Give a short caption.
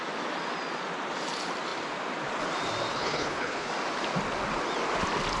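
River water running steadily over a shallow stony riffle, an even rushing sound.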